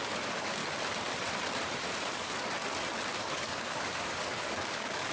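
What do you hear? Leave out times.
Heavy hail pelting down in a dense, steady clatter on a pickup truck, plastic wheelie bins and the ground.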